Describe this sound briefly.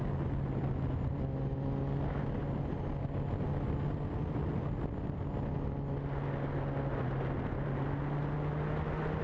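Motorcycle engine running at road speed under heavy wind rush on the microphone.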